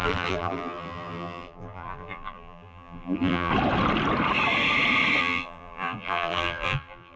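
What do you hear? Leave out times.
Underwater breathing through a scuba regulator.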